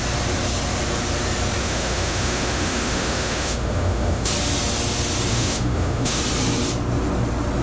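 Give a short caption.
Gravity-feed compressed-air spray gun spraying black primer onto a steel tailgate.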